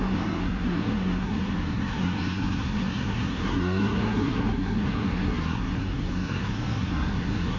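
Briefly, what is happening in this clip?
CFMOTO CFORCE ATV engine running under way on a dirt trail, heard from the rider's seat.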